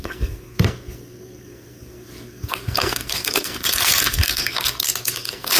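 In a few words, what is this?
card pack wrapper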